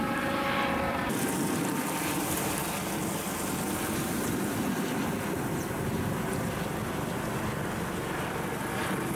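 Jet ski engines running, a steady hum at first that turns into a louder rush of engine, water and wind noise about one and a half seconds in as the craft get under way. The sound cuts off suddenly just before the end.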